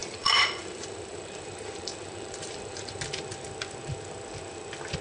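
A metal spoon clinks once against a bowl about half a second in, ringing briefly; the rest is faint soft scraping and dabbing of the spoon spreading tuna filling over rice.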